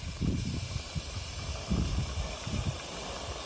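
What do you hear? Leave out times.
Ride-on live-steam model of a K-28 narrow-gauge locomotive running: a steady steam hiss over an uneven low rumble.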